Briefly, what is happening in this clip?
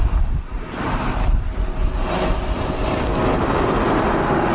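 Snowplow truck running along a road.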